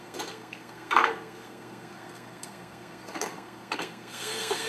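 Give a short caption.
Cordless electric screwdriver driving in the screws of a document scanner's rear cover.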